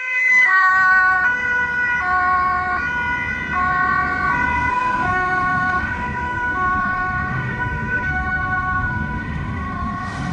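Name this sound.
ambulance siren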